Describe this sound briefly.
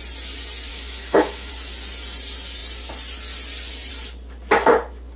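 Aerosol cooking spray hissing steadily as a baking pan is greased.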